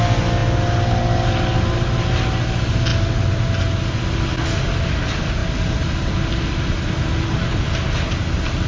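Concrete boom pump truck's diesel engine running steadily while it pumps concrete out through the boom hose.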